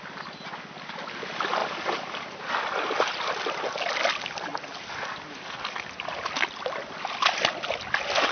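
Water splashing and sloshing as a slatted fish trap is pulled up out of shallow muddy water, with sharper splashes and knocks clustered near the end.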